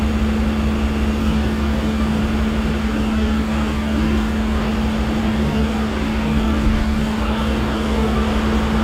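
Room tone: a steady low electrical hum with faint hiss, unchanging throughout.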